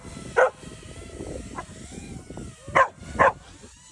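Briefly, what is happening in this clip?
A dog barking repeatedly in short, sharp barks, about fifteen in irregular bunches, with thin whining between the barks.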